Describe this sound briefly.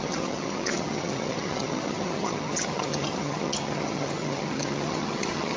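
A person chewing a mouthful of soft fried rice-flour cake with egg, with faint, scattered wet mouth clicks and smacks.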